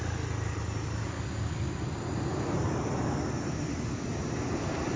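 Jet engines of a Lion Air airliner on final approach with its gear down, heard from the ground as a steady low rumble.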